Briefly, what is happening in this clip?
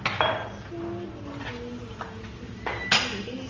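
A few sharp clinks of plates and utensils.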